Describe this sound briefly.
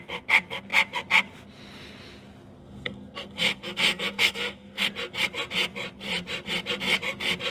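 Hand scraper cutting the port face in the steam chest of a Skinner steam engine.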